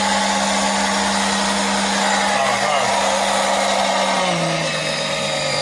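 Battery-powered electric oil extractor pump running with a steady hum, sucking old engine oil up through the dipstick tube; its pitch drops a little about four and a half seconds in.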